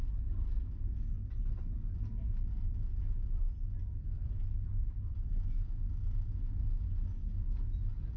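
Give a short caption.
Steady low rumble of a moving passenger train heard from inside the carriage of the Enterprise, with no change in pace or any distinct knock.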